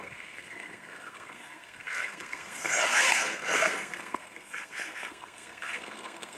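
A 1/10 scale RC truck's brushless electric motor and drivetrain whining, rising and falling in pitch with the throttle, over the hiss of its tyres on packed snow. It is loudest about two and a half to three and a half seconds in, as the truck passes close by.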